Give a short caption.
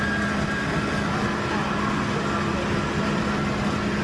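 Loud machinery noise from steel-tube fabrication machines. It is steady but changes abruptly a few times.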